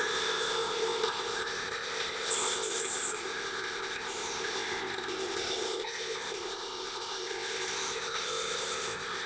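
FPV250 racing quadcopter's brushless motors and propellers whining in flight, several close tones that rise and fall together with the throttle. The pitch dips briefly about four and a half seconds in, then climbs back.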